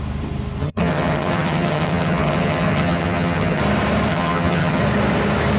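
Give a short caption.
Fire truck engine idling with a steady low hum.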